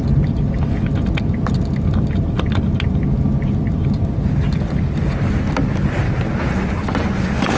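Steady low drone of a ferry's engines heard inside the passenger cabin, with scattered small clicks and a few louder knocks near the end.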